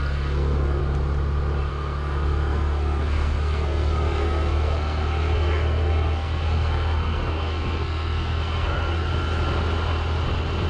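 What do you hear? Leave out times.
Motorcycle riding along a wet road: steady engine rumble under wind rush and tyre hiss.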